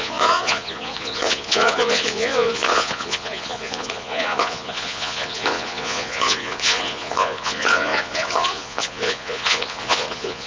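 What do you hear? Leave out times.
Pickleball paddles hitting a plastic pickleball, many sharp pocks at irregular spacing through play, with voices talking in the background.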